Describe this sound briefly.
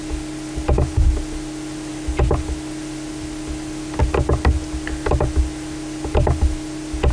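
Computer mouse clicking.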